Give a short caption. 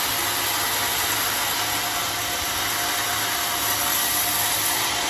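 Homemade band sawmill running steadily, its blade cutting lengthwise through a large flood-soaked, rotting wadang log.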